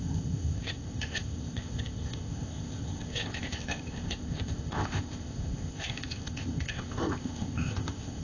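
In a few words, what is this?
hand tool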